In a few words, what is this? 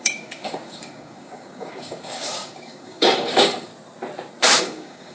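spoon and glass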